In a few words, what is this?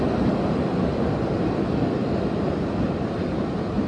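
vehicle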